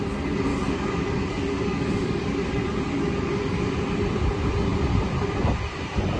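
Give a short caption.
Eight-car Tangara electric train passing close by: an even rumble of steel wheels on the rails with a steady motor hum.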